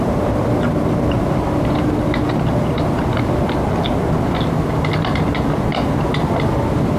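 Small plastic clicks and taps of an action camera and its clear waterproof housing being handled, with a quick run of clicks about five and a half seconds in, over a steady background hum.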